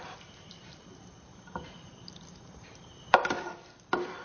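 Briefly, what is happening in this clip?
Cooked chicken and gravy being scooped with a spatula from a non-stick pan into a metal pressure cooker: wet plops and scrapes.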